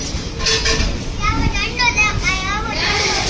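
Background voices, with high-pitched children's voices calling for about a second and a half near the middle.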